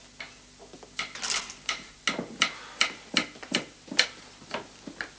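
Kitchen knife chopping on a chopping board: a run of sharp knocks, about two or three a second, starting about a second in.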